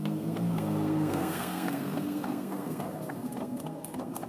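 A motor vehicle passing close by with its engine revving, loudest in the first two seconds, over the clip-clop of a carriage horse's hooves on the road.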